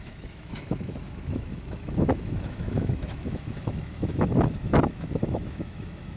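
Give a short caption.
Small compact tractor's engine running with its rear rotary tiller working the soil.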